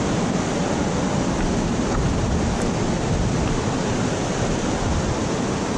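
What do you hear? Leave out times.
Steady rushing of river water close by.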